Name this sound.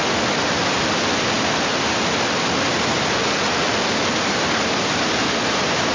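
water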